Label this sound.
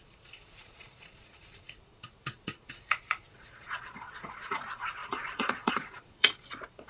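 knocking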